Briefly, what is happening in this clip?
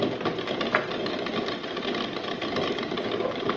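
Eggs rattling against a stainless steel pot and against each other as the water churns at a rolling boil: a fast, continuous clatter over the bubbling, with a few sharper clicks here and there.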